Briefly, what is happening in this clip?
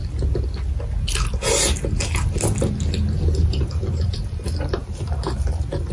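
Close-miked eating sounds: wet smacking, sucking and chewing as meat is pulled off boiled goat-head bones and raw green stalks are bitten.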